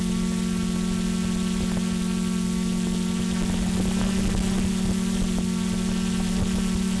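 Quadcopter drone's motors and propellers humming steadily at one pitch while it hovers, heard from its onboard camera, over a low rumble.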